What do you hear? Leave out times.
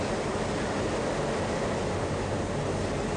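Diesel-electric locomotive engine running steadily as it hauls a passenger train slowly past along the platform, a loud, even rumble with a low hum.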